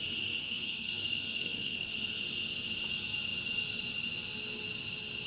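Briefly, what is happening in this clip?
F-15E Strike Eagle jet engines whining at taxi power.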